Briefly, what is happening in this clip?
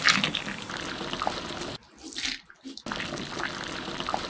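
Hot oil poured over chili powder, minced garlic and sesame seeds on a bowl of noodles, sizzling in several separate bursts of hiss with silent gaps between.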